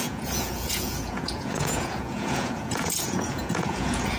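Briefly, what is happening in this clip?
Close-up eating sounds: a person chewing with wet mouth and lip smacks, and fingers scooping rice from a bowl, heard as irregular sharp clicks and short squishy noises.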